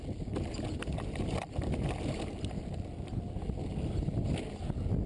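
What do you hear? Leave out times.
Wind rushing over an action camera's microphone as a downhill mountain bike descends at speed, with knocks and rattles from the bike over the stony track.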